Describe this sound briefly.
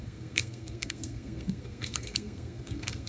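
Foil trading-card booster pack being crinkled and torn open by hand.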